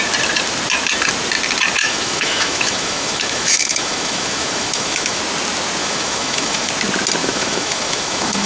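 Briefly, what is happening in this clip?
Scattered light clicks and ticks from a new tube of bond and sealer being handled and squeezed while the sealant is slow to come out, over a steady hiss.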